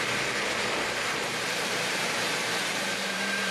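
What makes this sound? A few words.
blender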